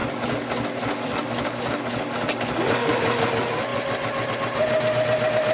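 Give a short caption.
Electric sewing machine stitching a quilt block seam in one long continuous run, its rapid needle strokes under a steady motor whine.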